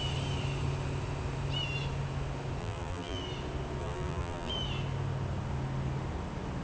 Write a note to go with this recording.
On World Listening Day 2018, Phonography Austin hosted a soundwalk along Shoal Creek, an urban waterway. I left my recorder, a Tascam DR-22 with a Rycote Windjammer, behind, hidden in a bush, about three feet off of the creekbed, in a location that has enough foliage to dampen some of the urban drone.